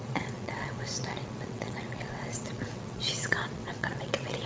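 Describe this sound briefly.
A woman whispering, talking on and off, over a steady low hum.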